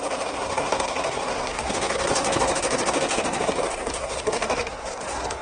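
Banknote counting machine running a stack of notes through at speed: a rapid, even fluttering whir.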